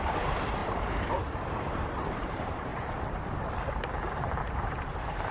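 Wind buffeting the microphone over the steady rush of water along the hull of a Haber 800C4 sailing yacht under sail in a strong wind.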